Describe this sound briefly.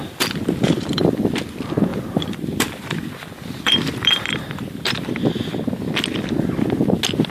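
Footsteps on loose shale scree: flat stone plates shift and clink sharply against each other underfoot, in an irregular series of clicks with a low rustling noise beneath.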